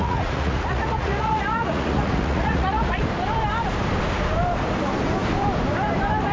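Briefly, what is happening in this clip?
Rushing whitewater of a river rapid, loud and steady, churning around an inflatable raft, with wind buffeting the microphone.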